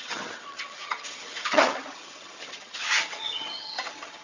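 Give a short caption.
Plastic squeeze bottle of acrylic paint being squeezed: soft sputtering spurts of air and paint from the nozzle, about three, with brief faint squeaky whistles between them.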